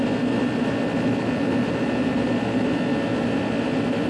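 A steady mechanical hum of running machinery, even throughout with no knocks or clicks.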